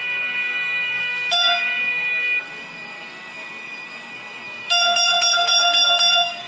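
Power-up beeps from an electric RC plane's speed controller, sounded through the motor: a held tone with a short beep about a second in, then a rapid run of about ten short beeps near the end.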